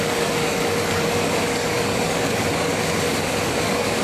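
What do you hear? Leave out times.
Steady engine and road noise of a vehicle cruising at speed on a smooth highway, with a constant hum running through it.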